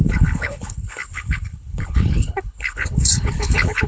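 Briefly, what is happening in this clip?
Domestic ducks and chickens feeding up close: a string of short, honking duck quacks mixed with hens clucking.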